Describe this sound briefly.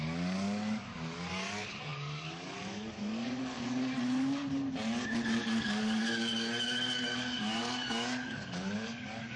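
A car doing burnout donuts, its tyres spinning on the pavement.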